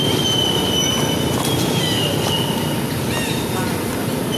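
Outdoor ambience: a steady low background hum with a few long, high, level whistling calls, each held for a second or more. There are faint short chirps in between.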